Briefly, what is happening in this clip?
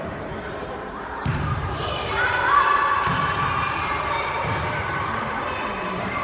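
Volleyball being served and hit back and forth in a sports hall.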